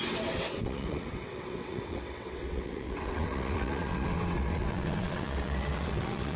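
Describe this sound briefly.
New Flyer Xcelsior XDE60 articulated diesel-electric hybrid bus pulling away from the stop.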